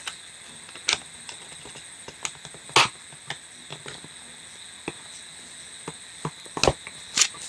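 Scattered small clicks and taps of a test lamp's wire ends being poked into the plastic socket holes and the bulb being handled, with one sharp, much louder click about three seconds in and a few more near the end. A faint steady high whine sits underneath.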